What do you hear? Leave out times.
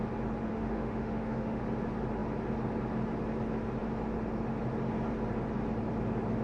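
Car driving at steady speed, heard inside the cabin: even tyre and road noise with a steady engine hum.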